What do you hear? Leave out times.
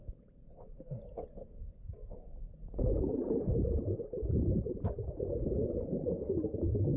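Water splashing and sloshing around a small boat out on open water.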